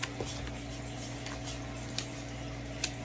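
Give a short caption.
Pages of a paper catalog being handled and turned: a few short rustles and clicks over a steady low hum.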